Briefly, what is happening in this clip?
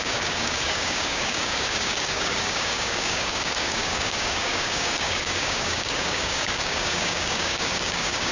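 Gentle steady rain.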